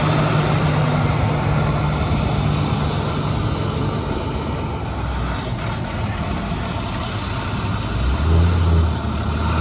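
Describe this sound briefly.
School bus engines accelerating as the buses pull away one after another.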